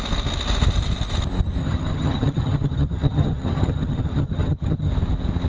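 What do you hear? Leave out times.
CFM Streak Shadow microlight's engine and pusher propeller.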